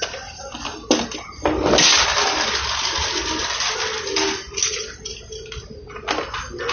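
Scattered clicks and a rattling rush of plastic toy cars' wheels rolling over a board and rough concrete. The rush is loudest about two seconds in and starts again near the end.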